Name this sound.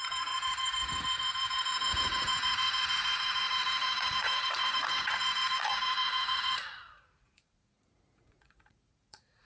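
ESC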